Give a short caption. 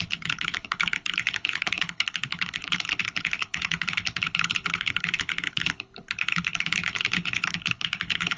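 Fast typing on a compact mechanical keyboard, the Space Space, at about 100 words a minute.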